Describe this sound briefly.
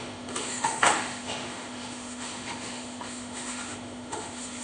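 Steel spoon scraping and clinking against a stainless steel kadai while stirring milk and vermicelli, with a few sharper knocks of spoon on pan rim, over a steady low hum.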